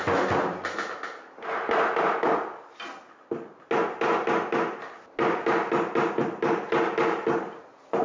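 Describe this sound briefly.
Steel-headed hammer tapping a wooden block held against a wooden cabinet frame.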